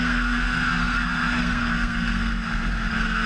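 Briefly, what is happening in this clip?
Honda CBR600RR's inline-four engine running under way as the motorcycle cruises.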